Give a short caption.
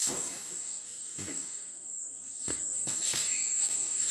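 A steady, high-pitched drone of insects calling, with a few short knocks scattered through it.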